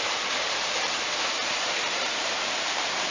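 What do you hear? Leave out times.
Small waterfall pouring onto rock and into a pool, giving a steady rush of falling water.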